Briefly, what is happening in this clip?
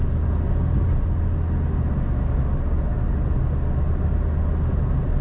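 Car driving along a road: steady low rumble of engine and tyres.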